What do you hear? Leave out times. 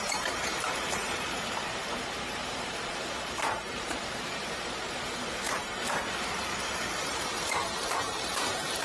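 Jeep Wrangler's 3.6-litre V6 idling steadily while warming up after a radiator replacement, with a series of sharp clicks and knocks over it.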